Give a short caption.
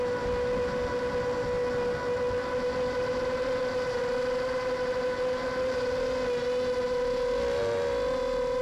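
Multirotor drone's electric motors and propellers whining steadily, heard close up from on board, the pitch drifting slightly as the throttle changes.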